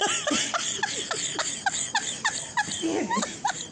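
Hard, high-pitched laughter in quick repeated bursts, with a lower voice cutting in about three seconds in.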